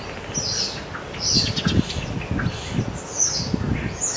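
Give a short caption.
A small songbird calling over and over in short, high chirps that each drop in pitch.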